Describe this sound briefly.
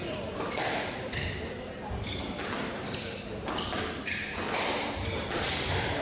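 Squash rally.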